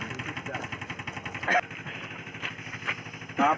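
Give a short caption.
A vehicle engine running steadily in the background.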